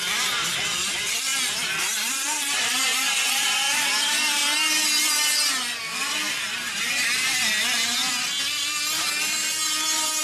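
Several 5th-scale gas RC off-road trucks racing, their small two-stroke engines revving up and down, with the pitches overlapping and rising and falling continuously.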